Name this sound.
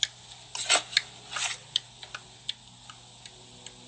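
slime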